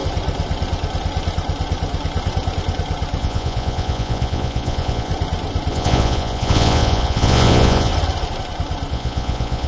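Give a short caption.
Suzuki Access 125 scooter's single-cylinder four-stroke engine idling at the exhaust.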